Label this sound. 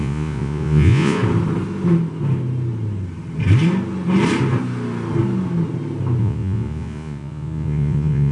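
car engine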